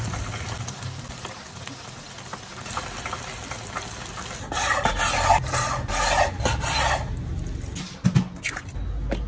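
Kitchen sounds in sequence: a soft steady sizzle from the pan, then a chef's knife slicing raw boneless chicken on a wooden cutting board in a louder run of scraping cuts about four and a half seconds in, then a few sharp knocks of a metal measuring cup on the mixing bowl as cornstarch is tipped in.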